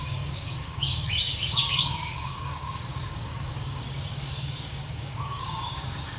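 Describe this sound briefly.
Forest ambience.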